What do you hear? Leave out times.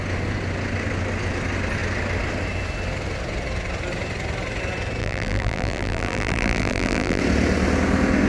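A car driving slowly past close by.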